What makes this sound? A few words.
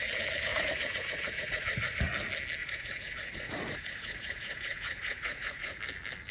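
toy train motor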